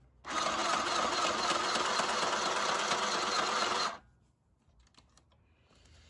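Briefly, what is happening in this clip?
Small electric mini sewing machine running as it stitches cotton fabric.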